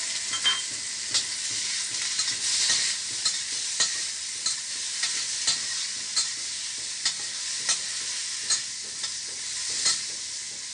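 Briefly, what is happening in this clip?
Bacon, crab meat and sausage sizzling in hot oil in a stainless steel wok, with a utensil knocking and scraping against the metal pan as the food is stirred.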